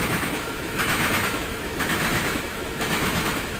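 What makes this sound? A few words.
freight train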